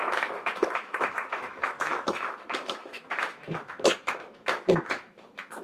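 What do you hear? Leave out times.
Audience clapping.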